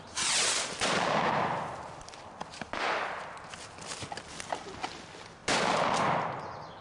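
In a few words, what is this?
gunfire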